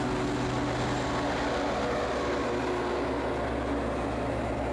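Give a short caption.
Freight train passing close by, led by diesel locomotives.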